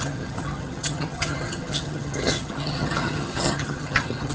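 A person chewing a mouthful of boiled chitterlings (pork intestines): irregular mouth clicks and smacks, several a second.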